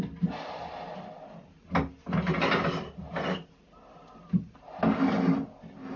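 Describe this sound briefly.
Handling noise on a wood lathe that is switched off: sharp knocks and clunks of metal parts as the bowl is fitted in the chuck and the tool rest is set and clamped.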